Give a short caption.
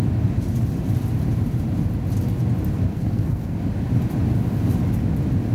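Airbus A321 cabin noise heard from a window seat over the wing on approach: a steady low roar of the engines and rushing air, with a faint steady hum above it.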